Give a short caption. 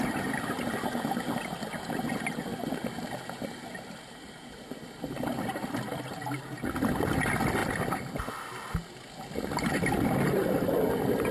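Scuba regulator exhaust bubbles heard underwater.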